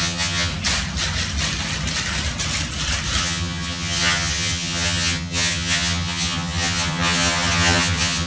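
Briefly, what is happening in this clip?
Hands mixing minced meat on a plate, with faint soft squishing and scraping, over a steady low hum.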